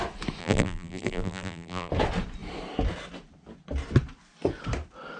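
Footsteps and irregular knocks on bare wooden stairs and floorboards.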